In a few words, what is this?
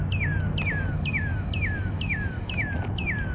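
bird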